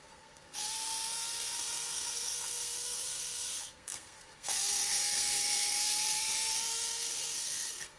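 Cordless power screwdriver backing out the receptacle's mounting screws: its motor runs with a steady whine twice, about three seconds each, with a short pause and a click before the second run.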